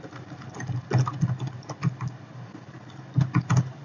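Computer keyboard typing: faint, irregular keystrokes in short runs, with a few louder strokes near the end.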